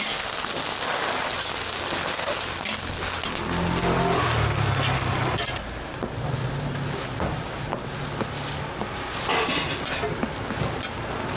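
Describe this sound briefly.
Egg patties with shredded cabbage and carrot sizzling on a flat steel griddle, with a metal spatula and tongs clicking and scraping on the steel as they are turned.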